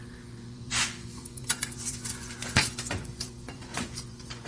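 Scattered small metal clicks and taps, with a brief scrape about a second in, from hand tools and small parts being handled at an engine's bleed port. A steady low hum runs underneath.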